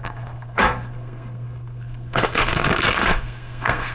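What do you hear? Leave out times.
A deck of oracle cards being shuffled by hand.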